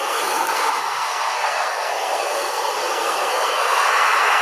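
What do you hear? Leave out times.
Airbus A320-214's CFM56 jet engines at takeoff thrust: a steady rushing noise as the airliner lifts off and climbs away.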